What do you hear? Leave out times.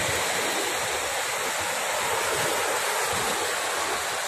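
Small waves breaking and washing up a dark-sand beach: a steady rushing surf that swells and eases.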